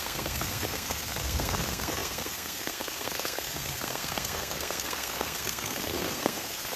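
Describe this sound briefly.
Heavy rain pattering on an umbrella.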